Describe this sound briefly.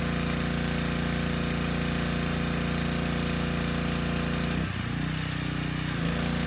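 Small gasoline engine of a Yamaha PowerStroke 3100 PSI pressure washer running steadily.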